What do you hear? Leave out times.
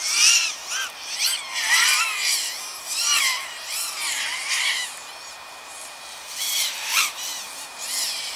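FPV racing quadcopter motors whining, the pitch swooping up and down over and over as the throttle changes.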